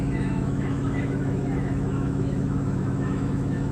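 A 1/18-scale rock crawler's Furitek brushless motor creeping at a slow crawl, nearly silent: only a faint steady low hum, with a woman talking faintly in the background. The drive is smooth at the lightest throttle, without the awful noise the stock system made at a slow crawl.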